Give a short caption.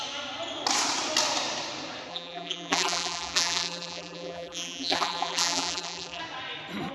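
Frontenis rally: racquets striking the small rubber ball and the ball smacking off the frontón wall and floor in quick, irregular cracks, each echoing in the large walled court. Voices talk underneath.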